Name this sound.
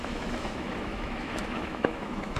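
wind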